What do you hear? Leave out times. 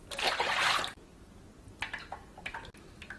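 Blended fruit liquid poured into a stainless steel bowl in two splashing pours.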